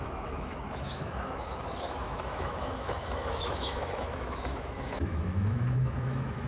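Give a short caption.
A model railway diesel multiple unit running on the track.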